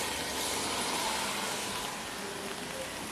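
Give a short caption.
Street traffic on a wet road.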